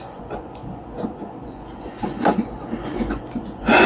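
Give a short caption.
A grinding wheel scraping against the marker-painted bevel of a bowl gouge held in a fingernail-grind jig, in about five short strokes after a single click. The wheel is rubbing the marker off the bevel to show whether the jig is set at the right angle.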